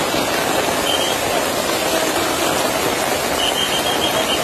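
Heavy rain pouring steadily, mixed with the rush of fast-flowing floodwater.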